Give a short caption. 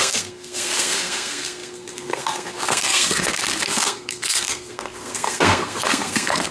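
Plastic shrink-wrap on trading-card boxes and booster-pack bundles crinkling and tearing as it is handled and unwrapped, with a few louder sharp crackles.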